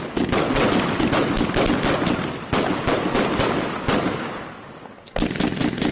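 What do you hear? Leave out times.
A Funke Corolla Blue 100-shot 1.2-inch firework cake firing rapid shots whose launches and bursts run together into near-continuous bangs.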